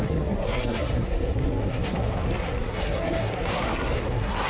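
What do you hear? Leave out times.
Wind buffeting the microphone over open sea, with waves splashing against the hull of a small outrigger boat and a steady hum underneath.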